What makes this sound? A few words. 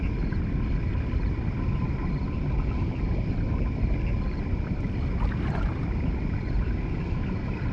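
aquarium water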